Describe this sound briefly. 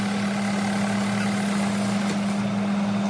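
A steady low mechanical hum holding one pitch throughout, over background traffic-like noise.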